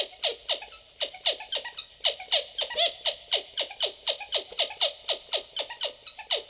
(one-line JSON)
{"title": "wasserorchester, quietsch pumpen 01", "description": "H2Orchester des Mobilen Musik Museums - Instrument Quietsch Pumpen - temporärer Standort - VW Autostadt\nweitere Informationen unter", "latitude": "52.43", "longitude": "10.80", "altitude": "62", "timezone": "GMT+1"}